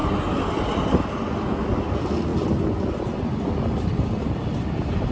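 SNCF BB 75000-class diesel locomotive passing close with a flat wagon behind it: its diesel engine and the wheels on the rails make a loud, steady rumble.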